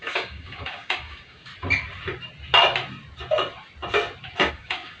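Lid being screwed onto a stainless-steel thermal travel mug: a run of short, uneven scraping clicks as the threads are turned shut.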